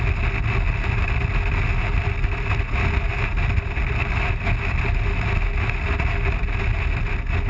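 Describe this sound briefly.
Steady wind rush and engine drone of a BMW R1200 boxer-twin motorcycle cruising at road speed, with wind buffeting the bike-mounted microphone.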